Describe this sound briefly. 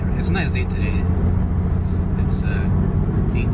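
Steady low rumble of a car driving, heard from inside the cabin, with no change in pace.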